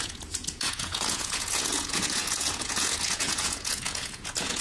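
Bubble wrap crinkling and crackling as hands unwrap a miniature from it, with a sharp louder crackle about a second in.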